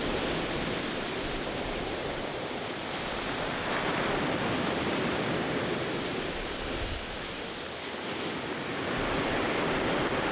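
Surf from a rough sea breaking and washing over a pebble beach: a steady rushing that swells and eases slowly.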